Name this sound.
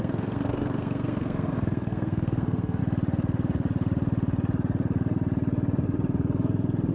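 motorcycle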